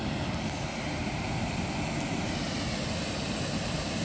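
Steady rushing roar of water jetting from the dam's outlet into the gorge below.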